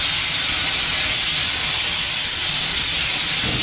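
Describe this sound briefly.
Steady steam hiss from a standing steam train, GWR Modified Hall 4-6-0 No. 6960, with steam escaping at the steam-heating connection between the tender and the carriages.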